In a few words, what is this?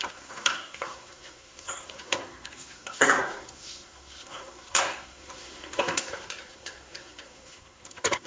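pick tool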